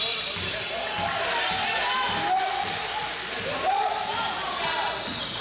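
Basketball game sounds in a gym: players and spectators calling out in overlapping voices, with a ball bouncing on the hardwood court.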